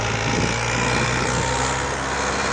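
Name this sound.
tractor engine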